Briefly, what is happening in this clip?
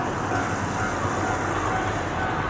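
Road traffic noise.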